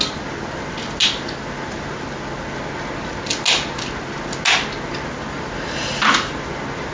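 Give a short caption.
Snow crab leg shells cracking and snapping as they are broken open by hand: over a dozen sharp cracks at irregular intervals, some in quick pairs.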